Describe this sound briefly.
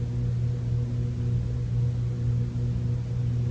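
A steady low hum with a few faint overtones.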